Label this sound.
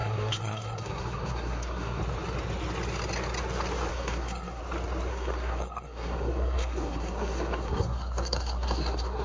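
bulldozer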